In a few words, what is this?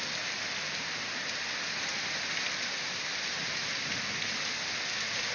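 rain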